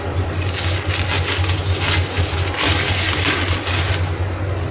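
Paper tissue rustling and crinkling as a hand blots oil from freshly fried paneer fingers on a plate, with a sharp tap about three and a half seconds in, over a low steady hum.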